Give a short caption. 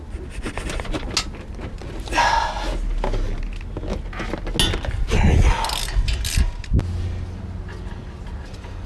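Socket wrench working the front brake caliper's mounting bolts loose.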